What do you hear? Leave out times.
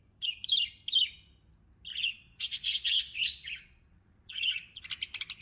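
Several pet budgerigars chirping and warbling in quick runs of short calls with brief pauses between them.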